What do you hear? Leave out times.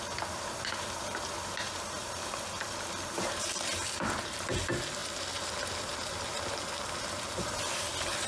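Chicken pieces sizzling in sesame oil in a frying pan while a wooden spatula stirs a ground spice paste through them. Scattered clicks and knocks of the spatula on the pan sound over the steady sizzle.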